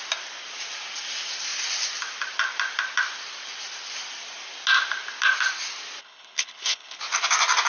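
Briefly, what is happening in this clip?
Watercolor paintbrush worked against paper and palette: faint scratchy brushing with scattered light clicks.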